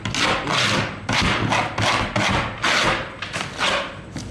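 Drywall taping knife scraping wet joint compound along a ceiling joint in quick repeated strokes, about two a second, pressing a first coat of mud into the joint.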